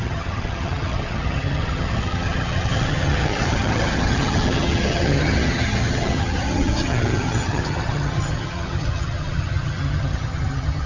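A motor vehicle's engine running in the street, a low hum that grows louder about two seconds in and fades toward the end.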